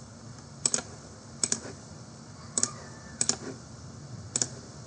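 Computer mouse clicks, about five of them roughly a second apart, each a quick pair of sharp ticks, against near silence.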